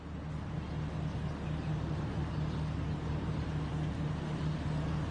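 Steady outdoor rumble with a low, engine-like hum that grows a little louder, with no distinct blasts standing out.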